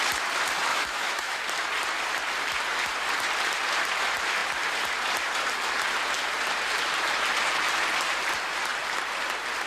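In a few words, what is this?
crowd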